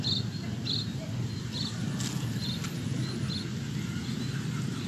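A small animal's short high chirps, repeated about twice a second and thinning out in the second half, over a faint low steady background hum.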